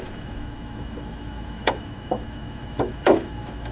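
A few sharp clicks and crackles of a clear polycarbonate RC car body being handled and pierced with a pointed body reamer, the loudest nearly three and a half seconds in. A faint steady hum runs underneath.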